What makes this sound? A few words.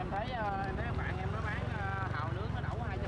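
street traffic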